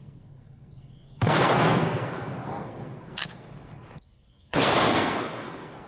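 Rossi R92 lever-action rifle in .357 Magnum, fitted with a muzzle brake, firing a 158-grain jacketed hollow point: two sharp shots about three seconds apart, each ringing out in a long echoing fade. A short, sharp click follows each shot about two seconds later.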